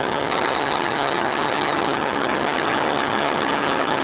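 Heavy construction equipment's engine running steadily, a loud even noise.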